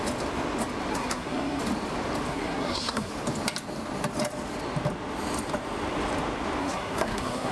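A steady rushing background noise, with scattered small metal clicks and clinks of screws, lock nuts and a wrench being fitted under a router table.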